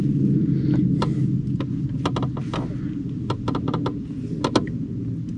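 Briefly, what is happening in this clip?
Handling noise from a spinning rod and reel.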